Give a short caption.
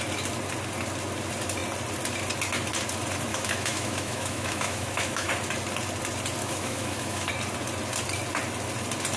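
Pork pieces frying in a pan: a steady sizzle with scattered clicks and taps of a utensil against a glass jar.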